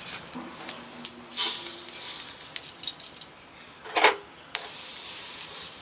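Dry-roasted whole spices (fennel, fenugreek, cumin, mustard seeds and peppercorns) rattling and scraping as they are tipped from a small kadai onto a brass plate and spread with a wooden spatula. A sharp clack sounds a little over four seconds in.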